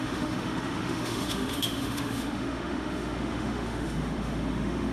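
Tracked excavator's diesel engine running steadily, with a few light metallic clinks about a second and a half to two and a half seconds in.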